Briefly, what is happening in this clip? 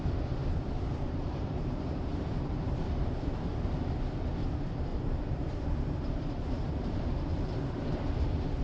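Inside a bus cruising at steady speed: a constant low rumble of road, tyre and drivetrain noise.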